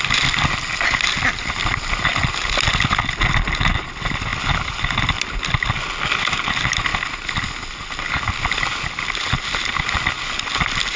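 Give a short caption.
Sledge sliding fast downhill over snow and patchy grass, a steady scraping rumble broken by frequent bumps and knocks as it runs over uneven ground.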